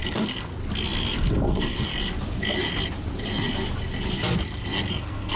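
Boat engine running with a low steady rumble, while a fishing reel's drag gives thin on-and-off whines as a hooked bluefin tuna pulls line against it; a few sharp knocks of gear against the boat.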